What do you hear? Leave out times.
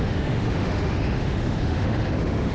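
Ocean surf breaking and washing up the sand, with wind buffeting the microphone. The sound holds a steady, loud rush throughout.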